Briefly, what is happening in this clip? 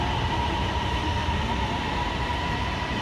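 Electric metro train at an elevated station platform.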